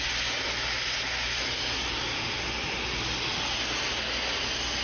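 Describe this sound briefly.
Dyson Supersonic hair dryer blowing steadily on hair pulled over a round brush: a loud airy hiss.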